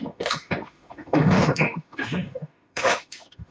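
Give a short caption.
Boxes of trading cards being picked up and handled on a desk: a run of separate scrapes, rustles and knocks.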